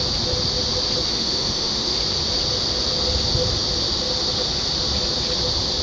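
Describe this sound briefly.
A steady, high-pitched chorus of insects from the trees, unbroken throughout, over a low outdoor rumble and a faint steady hum.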